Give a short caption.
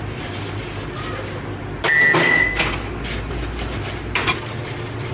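Dishes clinking and clattering in a stainless steel sink while being washed and set in a wire drying rack.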